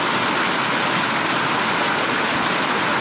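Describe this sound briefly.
Steady rush of a mountain waterfall, a loud even wash of falling water.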